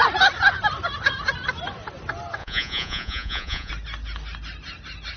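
Snickering laughter, then after a sudden change a low hum with fast, scratchy ticking noises.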